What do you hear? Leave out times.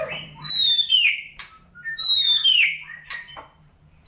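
White-rumped shama singing: loud, varied whistled phrases of quick rising and falling notes.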